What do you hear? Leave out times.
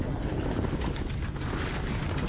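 Wind buffeting the microphone aboard a moving sailboat: a steady, loud rushing with a deep rumble and a few brief knocks.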